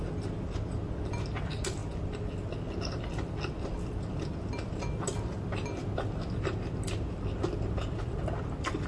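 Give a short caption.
Close-up chewing of fried rice eaten by hand, with many small scattered mouth clicks and smacks over a steady low background hum.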